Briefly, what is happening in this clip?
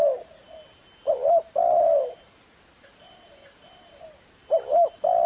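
Spotted dove cooing.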